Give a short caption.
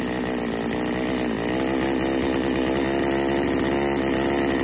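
Gas chainsaw cutting through a sycamore round at high revs.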